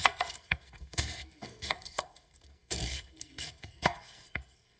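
Chef's knife slicing through a head of cabbage and striking a wooden cutting board in an uneven run of cuts.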